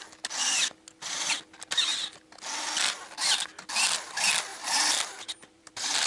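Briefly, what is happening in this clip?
Cordless drill-driver spinning nuts down onto a cylinder head's camshaft bearing-cap block in short bursts, about a dozen in all.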